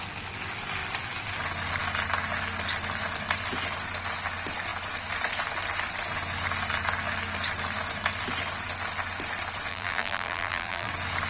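Spiced egg macaroni frying in a pan: a steady sizzle with many small crackles.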